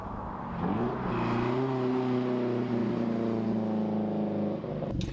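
Subaru BRZ's flat-four engine through a straight-piped, valved center-exit exhaust with the valves open, making a soft launch past: the revs climb about half a second in and hold steady as the car goes by. Near the end a cut brings in a steady, lower exhaust note.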